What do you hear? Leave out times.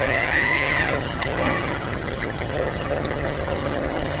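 Electric motor of a Traxxas TRX6 RC crawler whining as the truck wades a shallow stream.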